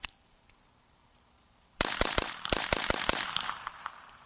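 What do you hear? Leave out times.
A Beretta 21A .22 LR pistol fired rapidly with CCI Stinger hyper-velocity rounds.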